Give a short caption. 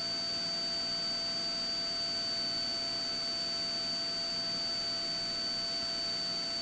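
Cabin noise of a Cessna T182T's turbocharged 540 cubic inch Lycoming engine and propeller in the initial climb after takeoff: a steady drone with a constant high whine on top.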